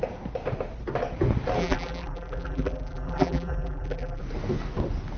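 Light clicks, taps and rattles of an exterior door handle being handled and fitted into a 2000 Chevy Silverado door, with irregular small knocks of metal and plastic parts.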